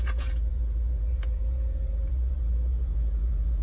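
Kia K900's straight-piped 5.0 V8 idling with a steady low rumble, heard from inside the cabin. A faint motor hum runs for the first two seconds or so as the sunroof shade slides open, with a single click about one and a half seconds in.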